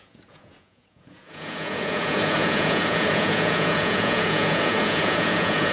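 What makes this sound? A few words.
lathe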